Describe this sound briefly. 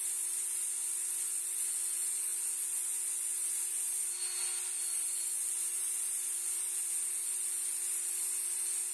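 Work Sharp Knife and Tool Sharpener's small belt-sander motor running steadily at its highest speed. A knife blade is drawn slowly along the fine abrasive belt.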